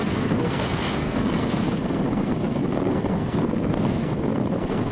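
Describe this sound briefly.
A boat's engine running at a steady pitch, with wind and water rushing past.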